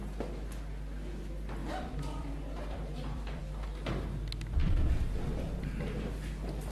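Footsteps and rustling across a wooden floor in a hall, with a door thumping shut about four and a half seconds in, the loudest sound, followed by a short low boom.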